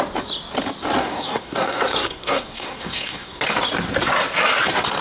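Back of a knife scraping along cardboard to score a line, a run of short scratches that gets loudest and densest about three and a half seconds in.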